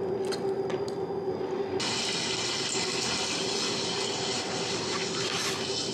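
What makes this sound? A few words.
water tap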